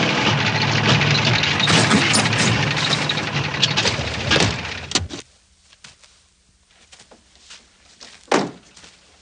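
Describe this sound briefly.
An old car's engine running while driving, with steady road noise and a few sharp knocks.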